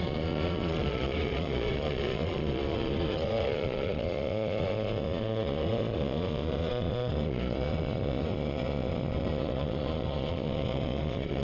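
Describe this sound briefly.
Vintage 100cc McCulloch MC8 two-stroke kart engine running hard at high revs.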